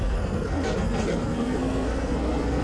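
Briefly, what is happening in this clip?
Manitou-Terex backhoe loader's diesel engine running under load, its pitch rising and falling several times as the front bucket pushes earth and stones. Scattered clanks and knocks from the bucket and rocks come through over the engine.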